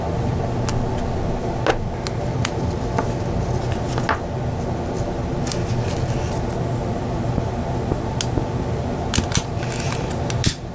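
Scattered small snips and clicks from small scissors cutting a piece of heat-shrink tubing and fitting it over a ribbon HDMI cable's connector, over a low steady hum. Near the end a louder sharp click as a lighter is struck.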